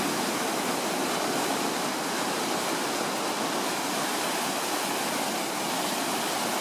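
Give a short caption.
Floodwater from an overflowing storm-water drain gushing over its bank and streaming across the road after a downpour: a loud, steady rush of water that does not let up.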